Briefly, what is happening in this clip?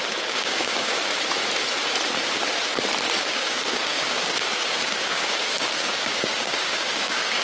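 Steady rain falling, an even hiss with scattered sharper drop sounds.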